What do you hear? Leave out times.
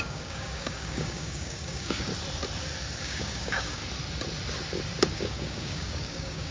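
Potato wedges being stirred into sizzling masala in a metal kadai: a steady sizzle with the metal ladle clinking against the pan now and then.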